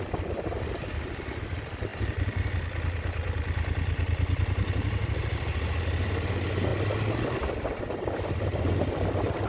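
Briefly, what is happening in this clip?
Motorcycle engine running under way.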